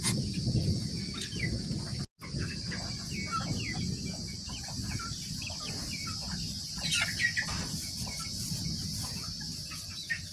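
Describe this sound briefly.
Chickens clucking now and then, with short scattered calls.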